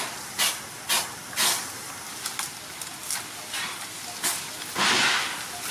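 Crackling and rustling of a coconut palm's fronds and dry fibres as a green coconut is gripped and worked loose from its bunch: four sharp crackles about half a second apart, a few fainter ones, then a longer, louder rustle about five seconds in.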